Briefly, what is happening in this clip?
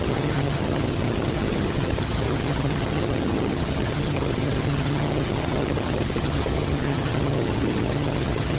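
Steady hiss with a low electrical hum and buzz: videotape playback noise from a tape whose picture has lost tracking.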